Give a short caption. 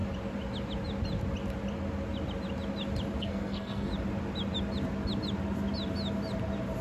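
Young chicks peeping continually in short, high, falling chirps.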